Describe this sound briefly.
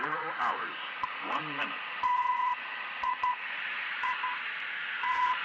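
Shortwave reception from a 1937 Philco 37-640 radio, played through its bare, unmounted speaker.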